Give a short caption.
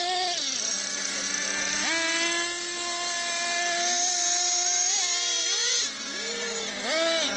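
Radio-controlled model cars' motors revving, their pitch rising and falling again and again as the cars speed up and slow down over the grass.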